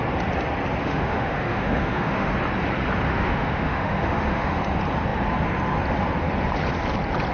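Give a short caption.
Steady outdoor night ambience by a flowing river: an even, unchanging rushing noise.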